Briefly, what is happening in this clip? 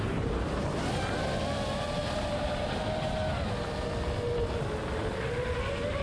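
Brushless motors and propellers of an iFlight Nazgul5 V2 five-inch FPV quadcopter whining, with a rushing noise underneath.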